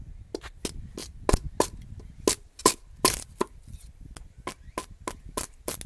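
A length of bamboo being split in half, giving a quick irregular run of sharp cracks and snaps, about three a second, as the split runs along the culm. The loudest crack comes about one and a half seconds in.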